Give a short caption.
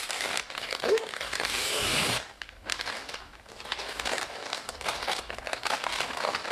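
Packaging being unwrapped by hand: dense, irregular crinkling and rustling that goes on almost without a break.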